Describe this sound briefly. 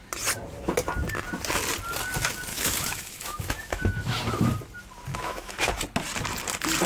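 Plastic wrap and foil trading-card packs crinkling and tearing in irregular crackles as a hobby box is opened and its packs are pulled out by hand.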